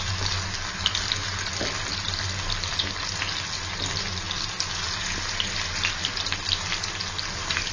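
Masala-coated prawns deep-frying in hot oil in a small pan: a steady sizzle with many small crackles and pops.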